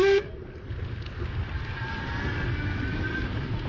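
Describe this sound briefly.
Wind buffeting the microphone of a handlebar camera on a moving e-bike, a steady low rumble.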